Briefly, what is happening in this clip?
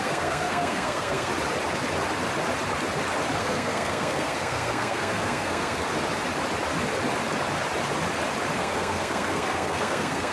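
Shallow forest stream rushing steadily over rocks.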